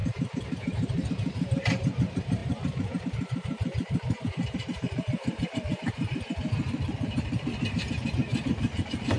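Small fishing boat's engine running with a fast, even chug.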